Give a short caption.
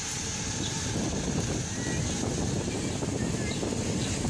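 International IC CE school bus driving up and stopping close by, its engine running throughout.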